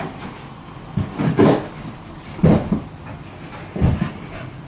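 Large cardboard box knocked and shoved about on the floor by a dog digging at it for a hidden treat: a few separate dull thuds and scuffs, the sharpest about two and a half seconds in.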